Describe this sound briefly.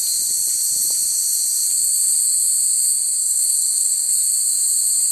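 A steady, high-pitched chorus of summer insects shrilling without pause.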